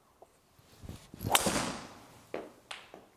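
A full driver swing: a swish of the club through the air, then one sharp, loud crack as the driver head strikes the ball, which drives straight into the simulator's impact screen. A few lighter knocks follow over the next two seconds.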